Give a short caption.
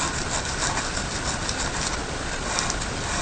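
Brass wire brush scrubbing the grimy steel barrel of a Lee Enfield No. 1 Mk III rifle in quick, repeated back-and-forth strokes.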